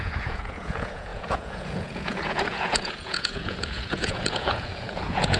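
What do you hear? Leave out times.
Mountain bike riding fast over a rough dirt trail: tyres running on dirt and rock, and the bike knocking and rattling over bumps many times, with wind on the microphone.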